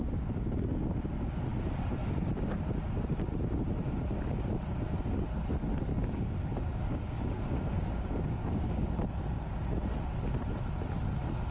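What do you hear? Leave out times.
Steady, loud wind rushing over the microphone of a camera carried on a road racing bicycle moving at speed.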